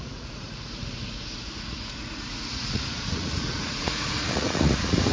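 Changlin backhoe loader's diesel engine running as the machine drives across a field, growing louder as it comes closer. Near the end, wind buffets the microphone.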